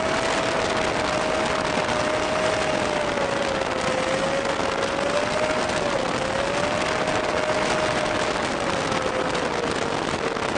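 VW-engined Meyers Manx–style dune buggy driving at steady road speed, heard from inside the open-top buggy: the engine runs under a heavy rushing wind and road noise, with a steady whine that wavers slightly in pitch.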